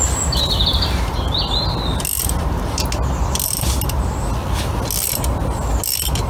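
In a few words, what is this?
ratchet wrench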